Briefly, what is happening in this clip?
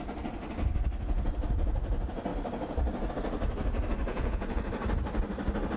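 Steam locomotive hauling a train of coaches approaching under steam, its running noise growing steadily louder as it nears.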